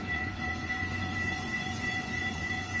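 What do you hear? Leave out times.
Grade-crossing warning bell ringing steadily over the low rumble of a Metra commuter train.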